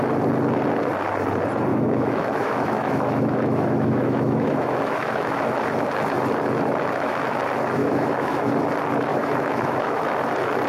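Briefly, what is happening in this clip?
Motorcycle engine running steadily at cruising speed, under a heavy rush of wind and road noise on the microphone.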